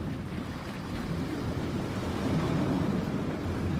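Steady wash of the sea with a low rumble, the outdoor ambience of a rocky shoreline.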